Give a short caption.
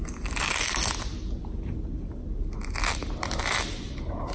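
Grapefruit peel being torn away from the fruit by hand: a handful of short tearing, crunching bursts.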